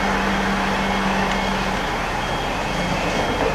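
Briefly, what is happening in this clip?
Light road traffic at a level crossing.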